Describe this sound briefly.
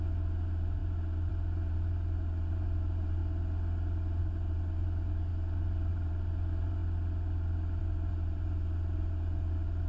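Single-engine light aircraft's piston engine and propeller running steadily in flight, heard from inside the cockpit as a constant low hum.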